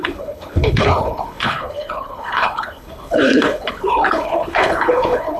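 Footsteps and taps of a crowd of visitors on a staircase, scattered sharp clicks among a low murmur of voices, with a dull thump about half a second in.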